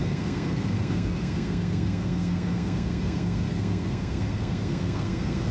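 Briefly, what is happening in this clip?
Boeing 737-700's CFM56-7B turbofan engines heard inside the cabin on approach: a steady drone with a low hum, holding at an even pitch and level.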